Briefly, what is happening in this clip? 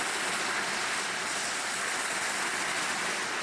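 Choppy waves washing and breaking against a rock jetty in the wind.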